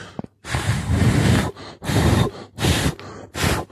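A person blowing hard in about four puffs, a long one followed by three shorter ones, clearing loose ground foam off freshly glued model scenery.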